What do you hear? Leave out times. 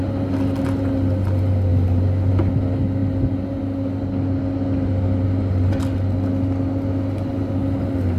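An engine running steadily at a constant speed.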